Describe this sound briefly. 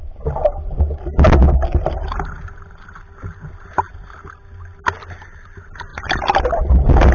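Muffled underwater rumble and water movement picked up by an underwater camera while a diver swims with a speargun, with irregular swells and several sharp knocks.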